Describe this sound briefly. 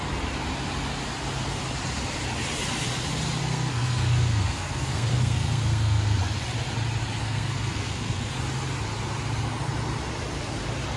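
City road traffic on a wet street: the hum of passing car engines over the steady hiss of tyres on wet pavement.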